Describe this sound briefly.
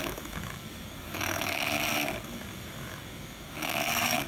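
Rechargeable handheld milk-frother whisk whipping thick dalgona coffee foam in a small glass.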